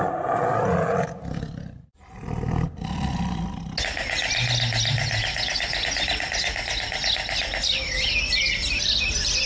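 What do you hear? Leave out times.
A string of different animal calls cut one after another.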